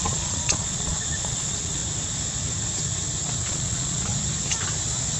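Insects droning steadily at a high pitch, over a low rumble, with one sharp click about half a second in.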